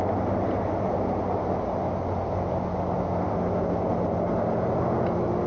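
Wind blowing on the microphone, a steady low rumble, with a faint low engine-like hum underneath that shifts in pitch.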